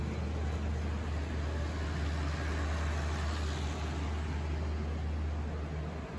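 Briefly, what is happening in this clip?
Passenger coaches of a State Railway of Thailand express train rolling past the platform as it pulls in.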